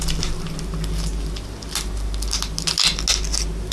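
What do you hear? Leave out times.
Boiled prawn shells cracking and tearing as they are peeled by hand: a run of irregular crackles and small clicks.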